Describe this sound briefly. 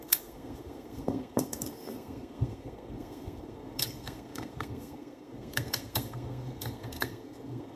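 Handling noise from a rotary hammer drill being turned over and worked at its chuck: scattered clicks, taps and knocks of plastic and metal parts.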